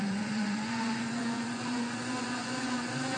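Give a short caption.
Countertop blender running to clean itself with soapy water and a splash of vinegar. A few clicks come first.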